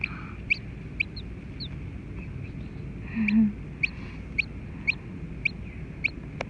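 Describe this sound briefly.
Newly hatching chick peeping from inside its pipped egg.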